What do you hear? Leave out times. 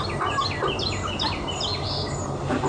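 A flock of hens on their roost making soft clucks and chirps throughout.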